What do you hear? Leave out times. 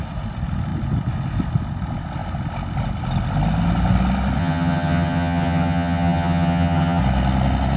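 Ford TW25's six-cylinder turbo diesel running through a straight-pipe exhaust while the tractor turns with a four-furrow plough.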